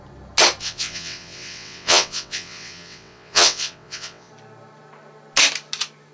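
HFC HG121 gas-powered non-blowback airsoft pistol firing four single shots, sharp cracks about one and a half to two seconds apart, each followed by a couple of fainter clicks.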